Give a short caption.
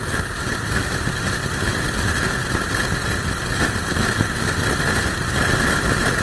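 Suzuki Bandit motorcycle cruising at a steady engine speed, with heavy wind buffeting the microphone from a strong crosswind.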